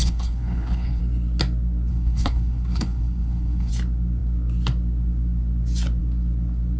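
Trading cards sliding against each other as they are flipped one by one through a stack of Magic: The Gathering cards: about seven short flicks, roughly one a second, over a steady low hum.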